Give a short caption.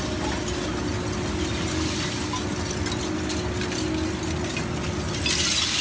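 Slow-speed shear-type wire shredder and grapple material handler running steadily with a low hum and scattered small clicks.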